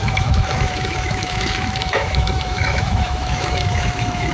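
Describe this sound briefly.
Wind buffeting a phone microphone on a moving bicycle: a steady low rumble.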